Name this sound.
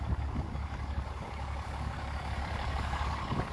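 wind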